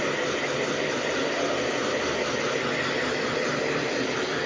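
Hair dryer running steadily.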